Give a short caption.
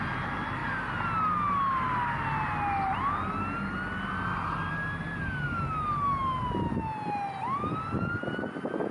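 Emergency-vehicle siren on fire-rescue apparatus, wailing steadily.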